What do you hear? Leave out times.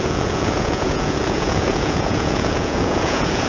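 Dirt late model race car's GM 602 crate small-block V8 running at racing speed, heard from inside the cockpit as a loud, steady din.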